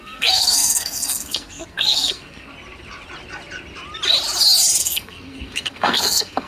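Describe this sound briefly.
Chickens clucking and squawking in short bursts.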